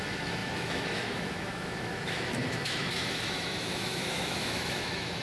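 Steady background hum of an industrial shop floor, with a few faint clicks between one and a half and two and a half seconds in.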